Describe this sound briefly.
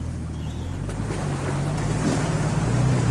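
Jeep Cherokee XJ engine running as it wades through muddy water, heard from inside the cabin, with water washing and splashing against the body.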